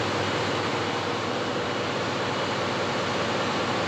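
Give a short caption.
Large stationary diesel generator engines running in an engine hall: a loud, steady machinery din with a low hum running through it.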